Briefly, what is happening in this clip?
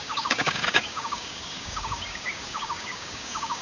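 Animal calls.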